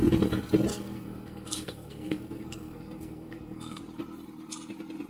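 Sport bike engine running. After about a second it drops to a quiet, low idle as the motorcycle comes to a stop, with a few faint clicks.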